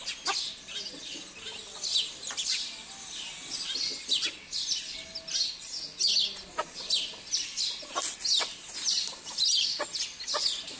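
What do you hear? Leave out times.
A brood of newly hatched chicks peeping.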